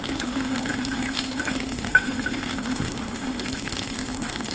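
Thin streams of water running and splashing steadily, with many small drips: a jet spurting from a hole near the base of a water-filled plastic bottle onto a stone countertop, and a tap running into a sink.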